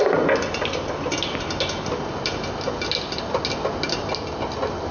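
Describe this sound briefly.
Coriander and cumin seeds sizzling and crackling in hot coconut oil in a clay pot.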